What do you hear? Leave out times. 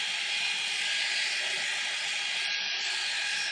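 Belt grinder running, a forged steel hammer head being ground against the abrasive belt over its contact wheel.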